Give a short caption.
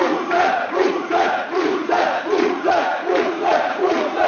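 Wrestling crowd chanting in unison.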